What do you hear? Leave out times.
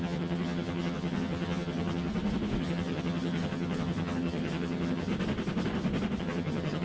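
Steam locomotive L.150 (GWR 5521) banking a goods train, its exhaust beating rapidly and steadily as it works hard, heard close up.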